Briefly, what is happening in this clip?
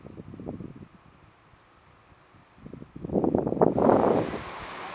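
Wind buffeting the microphone in irregular gusts.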